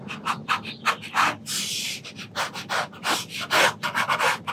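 Sakura Micron fineliner pen drawing on sketchbook paper: a quick run of short strokes, about three a second, with one longer stroke about two seconds in.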